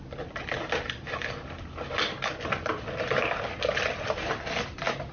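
Blind-box packaging being handled and opened by hand: irregular rustling and light crinkling with scattered clicks and taps, a few sharper ones standing out.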